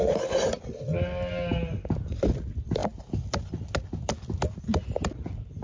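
Quick run of sharp taps, about four a second, of a metal spoon against an iron wok as finger millet roti is pressed flat, with one livestock bleat about a second in.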